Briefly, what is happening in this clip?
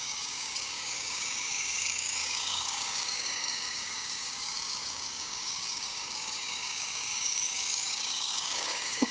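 Small electric motor and plastic gears of a toy radio-controlled truck whirring steadily as it drives in reverse, the pitch drifting up and down a little as it speeds and slows.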